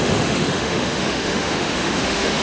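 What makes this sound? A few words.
ocean waves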